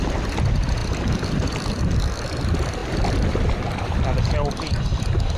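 Wind buffeting the microphone over the sea at a rock reef, a steady rumbling rush that swells and eases. A short burst of voice comes about four seconds in.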